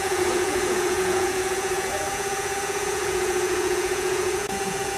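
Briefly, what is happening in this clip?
Hose-fed pneumatic rock drill running steadily against a coal-mine face: a continuous hiss of compressed air over a steady hum that wavers only slightly in pitch.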